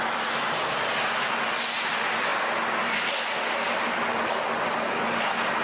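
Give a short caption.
Ice-hockey practice on a rink: skate blades scraping and carving on the ice.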